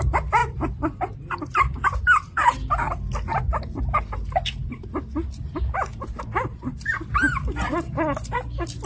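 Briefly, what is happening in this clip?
Young puppies whimpering and squealing over and over, many short high-pitched whines in quick succession, as they crowd around a milk bottle to feed. A low steady rumble runs underneath.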